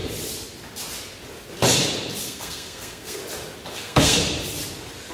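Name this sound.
focus mitt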